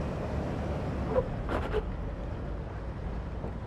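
Toyota Hilux engine pulling the truck up a rock ramp in low range with the rear locker engaged, heard as a steady, noisy drone. A couple of brief, sharper sounds come about one and a half to two seconds in.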